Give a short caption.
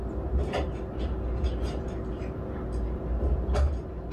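Cats tearing and chewing sprouted barley cat grass: a few short, irregular crunching and rustling sounds over a steady low hum.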